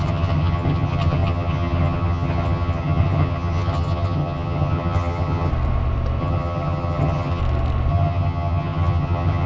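Old slide projector's fan and motor running with a steady hum and crackle. The hum shifts near the end, with a few ticks.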